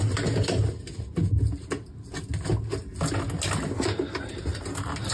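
A white plastic bottle trap under a basin being unscrewed and worked loose by hand: irregular small clicks, knocks and rubbing of plastic nuts and pipe, with a sharper click right at the start.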